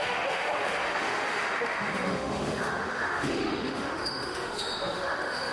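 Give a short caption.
Table tennis ball clicking back and forth off bats and the table in several short rallies, with voices and hall noise around them.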